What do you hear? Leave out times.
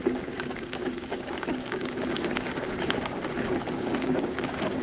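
Footsteps crunching on a gravel trail while walking, with many small scattered crunches over a steady low hum.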